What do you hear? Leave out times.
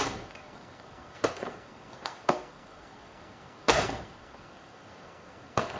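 Door and window mechanism of an Alfa Romeo Spider (916) being worked.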